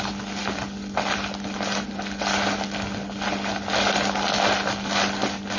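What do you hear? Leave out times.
Plastic packaging (a courier mailer and its inner plastic wrapping) crinkling and rustling as it is pulled open by hand, unevenly.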